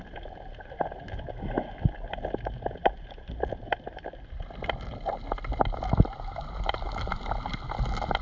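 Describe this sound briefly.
Underwater sound picked up by a submerged camera.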